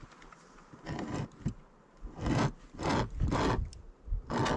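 A pointed hand tool scratching and grinding into wood siding in about five short rasping strokes, starting about half a second in, as screw holes are marked out for a mounting plate.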